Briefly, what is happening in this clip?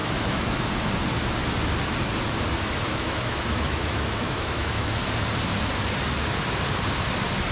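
Loud, steady rushing of a cave waterfall and stream pouring over the rock.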